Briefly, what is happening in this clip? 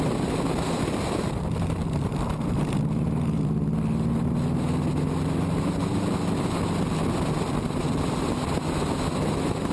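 Subaru WRX's turbocharged 2.0-litre flat-four engine, first running low.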